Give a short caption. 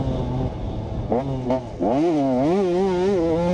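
2011 KTM 150 XC two-stroke single-cylinder engine at high revs.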